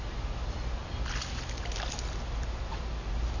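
A fishing rod swept sharply upward to set the hook on a bite, a quick swish just before the end, over a steady low rumble. A few brief clicks and rustles come around the middle.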